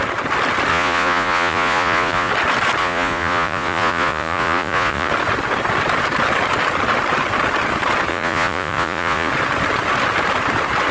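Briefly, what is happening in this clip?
Passenger train running, heard from an open coach door: a steady, loud rush of wheel-on-rail noise and passing air.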